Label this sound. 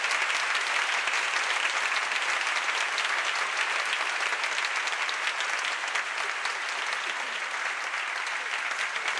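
audience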